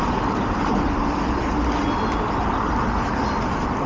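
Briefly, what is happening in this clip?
Steady road traffic noise from cars on a wide multi-lane road.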